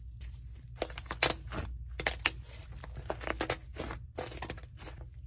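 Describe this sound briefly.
Slime squished, pressed and stretched by hand, making sticky clicking pops.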